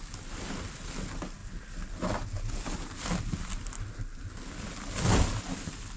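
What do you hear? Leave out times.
Blue plastic tarpaulin crinkling and rustling as it is unfolded and spread out by hand.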